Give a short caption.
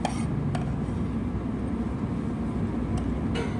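Spoon and fork clinking against a plate while eating.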